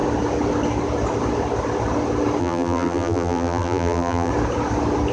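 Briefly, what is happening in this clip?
A steady low hum runs throughout, with a few faint scattered clicks.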